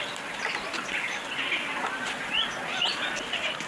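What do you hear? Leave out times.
Birds chirping faintly, with short scattered calls, some rising quickly in pitch, and a few light clicks.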